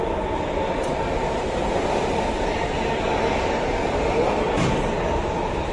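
Steady low rumble of busy room noise with faint background chatter, and one sharp click about four and a half seconds in.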